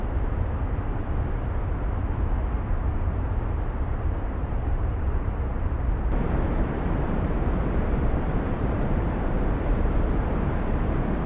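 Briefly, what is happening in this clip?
Loud, steady rush of river rapids: the Jinsha River churning through Tiger Leaping Gorge.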